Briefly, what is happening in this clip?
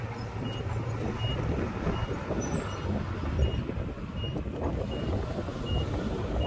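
Heavy diesel earthmoving machinery running, a bulldozer or dump truck.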